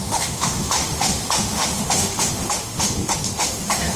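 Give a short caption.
Horse's hooves clip-clopping steadily on a paved street as it pulls a carriage, over a steady low rumble of the carriage rolling along.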